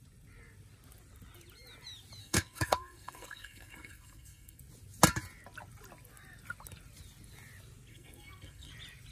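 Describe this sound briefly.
Birds calling again and again, over the faint swish of hands washing rice in a steel platter of water. A few sharp knocks stand out.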